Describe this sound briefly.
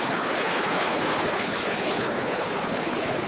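Rough sea surf breaking among rocks and washing up a sandy shore.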